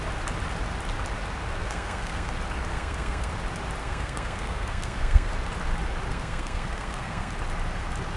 Poznan, Mateckiego Str, under balcony - fluctuating storm
recording under one of the balconies. rain scourging at different strength, various splashes, dripping, gushing. intense strom